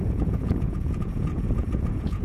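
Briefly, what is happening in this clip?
Boat engine running steadily, a low drone.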